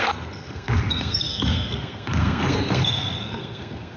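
Basketball being dribbled on a hardwood gym floor, several bounces about 0.7 s apart, with short high-pitched sneaker squeaks on the floor between them.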